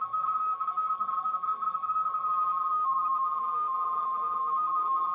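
Radio teletype (RTTY) signal from a Drake 2B receiver's speaker: two close audio tones, mark and space, switching back and forth rapidly as the teletype signal is keyed.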